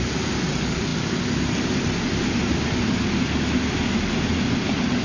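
A pack of Predator-class racing karts, with single-cylinder Predator 212 four-stroke engines, running together at racing speed as a steady, continuous engine noise.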